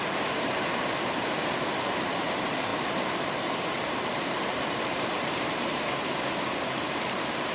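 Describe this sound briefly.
Heavy rain falling steadily on garden foliage, with water streaming off a roof edge.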